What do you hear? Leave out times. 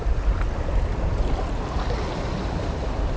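Steady wash of sea and wind aboard a yacht under sail, with a low rumble of wind on the microphone.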